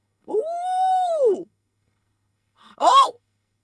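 A woman's drawn-out, high-pitched "oooh" that rises and then falls, lasting about a second, followed near the end by a short high exclamation.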